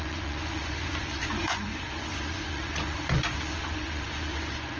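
Steady low hum of a lit gas stove burner heating oil in a frying pan, with a few light knocks, the loudest a little past three seconds in.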